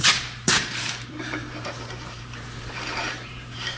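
Two sharp metallic clicks in the first second as a steel pipe tee fitting knocks against the pipe end, then faint scraping as the tee is turned by hand onto the taped threads, over a steady low hum.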